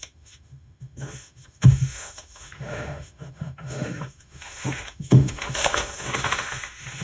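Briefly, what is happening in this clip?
A large sheet of origami paper rustling and crinkling in irregular bursts as it is folded and creased by hand, with a few sharp taps.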